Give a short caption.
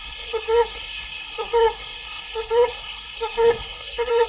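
A series of hooting calls over a steady high hiss.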